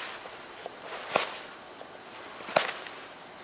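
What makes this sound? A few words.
knife carving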